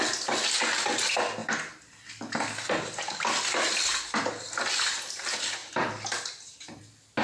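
Warm water with sugar and yeast sloshing in a bowl as it is stirred briskly, the utensil clicking against the side, with two short pauses in the stirring.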